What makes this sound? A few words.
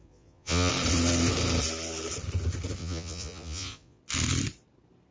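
electric drill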